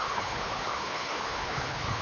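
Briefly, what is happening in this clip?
Steady outdoor background noise: an even hiss with a low, fluctuating rumble and no distinct calls or impacts.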